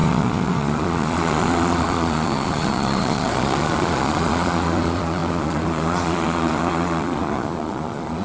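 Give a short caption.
Road traffic passing close by: motorcycle and car engines and tyres on the road.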